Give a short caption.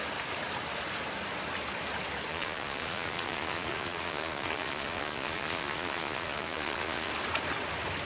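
Fast, shallow river rushing over rocks, a steady wash of water.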